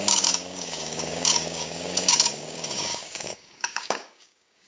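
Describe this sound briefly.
Electric angle grinder with a cutoff wheel spinning up and grinding on a steel brake line, its motor pitch sagging and wavering under the load with bursts of harsh grinding noise.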